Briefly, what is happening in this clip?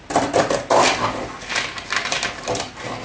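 Brown paper rustling and scraping as a craft knife cuts a drawer liner along the inside edge of a wooden drawer. Faint, irregular scratches and crinkles.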